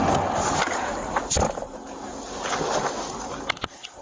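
Body-camera rubbing and handling noise as the wearer climbs into a patrol car's driver's seat, with a low thump about one and a half seconds in. Near the end a couple of sharp clicks as the car door shuts, after which the outside noise drops away.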